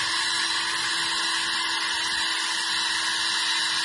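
Cordless drill running steadily, spinning a 20-gauge wire bore brush from a gun cleaning kit on an extension inside a turtle shell, scrubbing out leftover tissue and dirt. It makes a steady motor whine with a hiss of the brush scrubbing.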